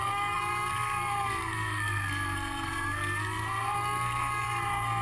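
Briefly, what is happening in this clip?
Electric motor and propeller of a GWS SlowStick RC plane whining steadily in flight, the pitch slowly rising and falling, over a steady low hum.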